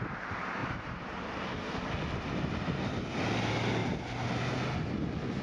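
Ambulance driving past close by at speed, its engine and tyre noise swelling as it passes about halfway through and then fading, with wind buffeting the microphone.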